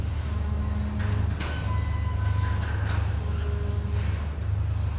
Trieste, Zona Industriale, Italy - boats squeeking at landing stage
boats and gear squeeking and rattling at landing stage
(SD702, AT BP4025)